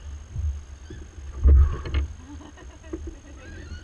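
A fish being hauled by hand out of the water onto a fibreglass boat deck: one heavy thump about one and a half seconds in, then a lighter one half a second later, with a few small knocks.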